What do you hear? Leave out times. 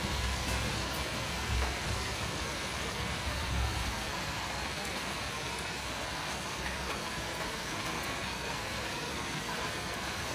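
Heavy rain pouring down steadily, a dense even hiss.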